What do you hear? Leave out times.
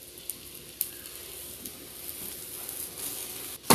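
Zucchini and egg omelette sizzling softly in a frying pan over low heat, with a few light clicks and scrapes as a plastic spatula is worked under its edge.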